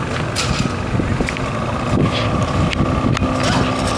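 A boat engine running steadily, a low hum over a rumbling background, with a few sharp light clicks in the second half.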